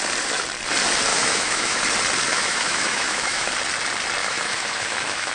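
Water rushing steadily from opened outdoor taps on a pipe manifold and splashing onto the ground, pressure-testing a pump-fed water line; it gets louder about a second in as more taps are opened.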